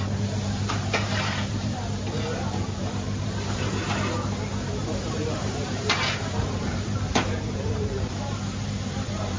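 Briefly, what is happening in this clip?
Meat frying for tantuni on a street-food griddle, sizzling steadily over a low hum.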